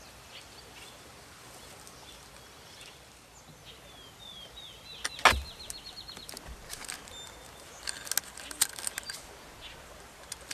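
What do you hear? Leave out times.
Fence-gate handling sounds against a faint outdoor background.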